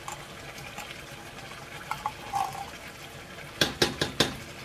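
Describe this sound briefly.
Metal spoon scraping tomato paste out of a tin can into a pot.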